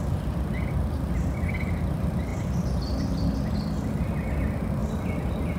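Small wild birds giving short, faint chirps scattered through, over a low steady background rumble.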